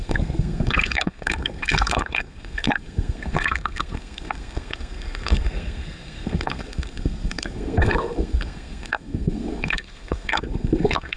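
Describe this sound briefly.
Water sloshing and gurgling around a camera at and just under the water's surface, with many sharp clicks and pops.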